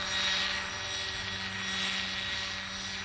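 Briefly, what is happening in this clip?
Large remote-control scale Hughes MD 500D helicopter flying low: a steady whine from its drive and rotors, with the pitch sweeping and the level swelling and fading as it passes back and forth.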